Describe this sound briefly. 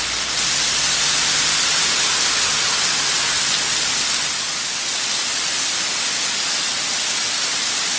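Rainstorm: rain falling steadily as a dense, even hiss.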